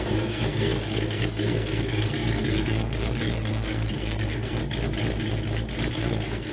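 Dodge RAM 1500 R/T's 5.7 Hemi V8 running, heard through its new Karnage Series 1 mufflers, X-pipe and 3-inch exhaust out of a side-exit tip. It gives a loud, aggressive exhaust note that pulses steadily.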